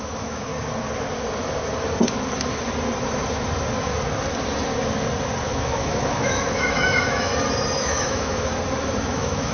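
Steady buzzing drone of many honeybees from an opened nuc hive, with a sharp knock about one and a half seconds in and a short clatter of knocks near the end.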